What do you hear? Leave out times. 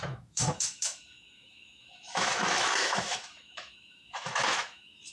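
Kitchen utensils and cookware being handled at the stove.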